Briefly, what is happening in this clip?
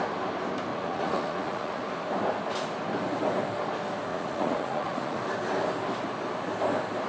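Tokaido Shinkansen train heard from inside the passenger car while running: a steady rumble and hiss of wheels and running gear on the track, with occasional light clicks.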